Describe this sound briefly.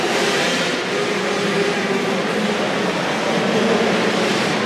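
Several 85cc two-stroke motocross bikes racing together, their engines revving up and down over one another.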